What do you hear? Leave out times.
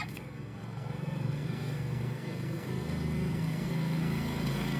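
Rose-ringed parakeet giving several short chirps and squawks that sweep up and down in pitch.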